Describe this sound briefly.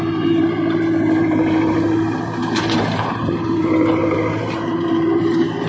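Diesel engines of a JCB 3DX backhoe loader and a tractor running steadily, with a high whine over them that drops out and returns a few times as the backhoe arm is worked.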